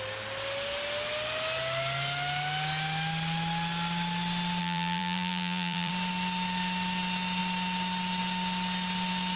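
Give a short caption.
Nidec Servo G1238V50BGYP-76 high-power 120 mm brushless DC fan under PWM control, spinning up from low speed to full speed.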